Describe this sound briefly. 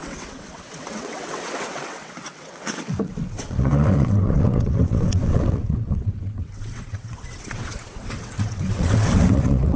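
Surf washing over a cobble beach and around a plastic sit-on-top kayak, with scattered sharp knocks.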